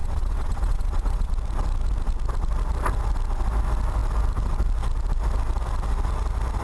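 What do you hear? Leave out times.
Steady low rumble of a fire engine's cab while it is being driven, engine and road noise picked up by the dashcam.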